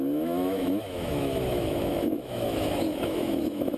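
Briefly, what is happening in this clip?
Enduro motorcycle engine running along a dirt trail.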